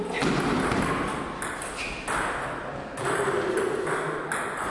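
Table tennis rally: a serve followed by the celluloid ball clicking off the rackets and the table, several sharp clicks at irregular intervals.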